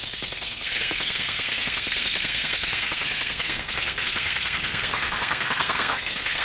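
Hard techno breakdown with the kick and bass cut out, leaving a dense, rapid crackling rattle high in the treble, like a fast machine-gun roll.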